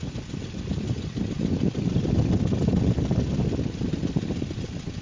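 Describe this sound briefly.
De Havilland Tiger Moth's four-cylinder inverted inline engine and propeller running at low taxiing power with a fast, even pulse.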